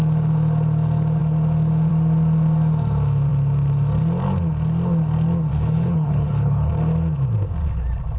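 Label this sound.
ATV engine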